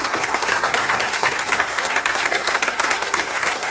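A roomful of people applauding: many hands clapping together in a dense, steady stream.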